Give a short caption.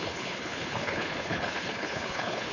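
Tank wagons of a freight train rolling past, a continuous rumble and clatter of steel wheels on the rails, with a steady high tone running through it.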